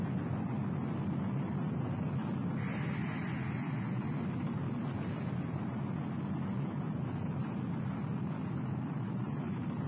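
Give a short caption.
Saturn V rocket's first-stage engines at liftoff.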